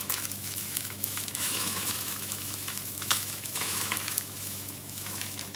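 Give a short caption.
Dry, varnished soap chips being crushed and crumbled between the hands: a continuous crackling rustle with scattered sharp snaps as pieces break.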